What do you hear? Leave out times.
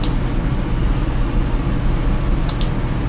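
Computer mouse button clicks.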